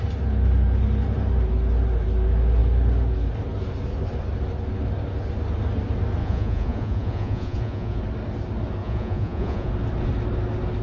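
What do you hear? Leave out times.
Solaris Urbino 12 IV city bus heard from inside while driving.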